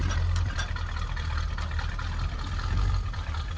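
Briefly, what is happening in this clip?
1965 International pickup's engine and exhaust on the move, the low engine note climbing under acceleration several times and easing off.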